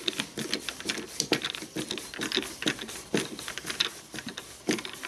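Hand screwdriver turning screws into the plastic housing of a battery chainsaw: a run of quick, irregular clicks and ticks.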